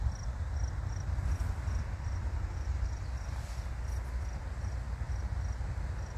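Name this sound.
insect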